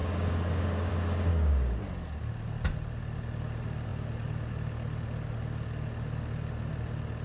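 A skid-steer loader's engine running at high revs, then throttled down to a lower, steady idle about one and a half seconds in, with one sharp click about a second later.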